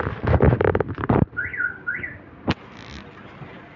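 A quick run of clattering knocks and rattles for about a second and a half, then two short whistled notes that each rise and fall, and one sharp click.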